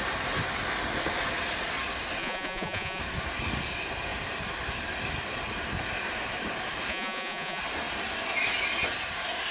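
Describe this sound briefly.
Railway passenger coach rolling slowly on the track, heard from an open coach window, with a steady rumble.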